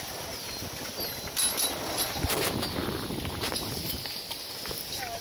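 Horses moving about a dirt corral: soft hoof steps and a few short knocks over outdoor background noise.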